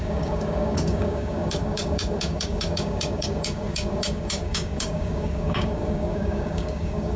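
Blacksmith's hand hammer striking a red-hot round steel bar held in tongs in an anvil bending tool: one blow, then a fast run of about fifteen light, sharp blows at about five a second, then a single duller knock, over a steady low rumble.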